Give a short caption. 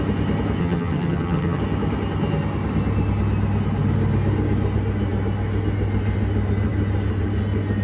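Indesit washing machine slowing down from spin with its drum full of suds, as in a sudslock: the motor's whine falls steadily in pitch while the drum rumbles.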